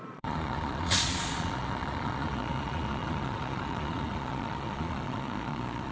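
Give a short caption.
Fire engine running at a standstill with a steady high whine.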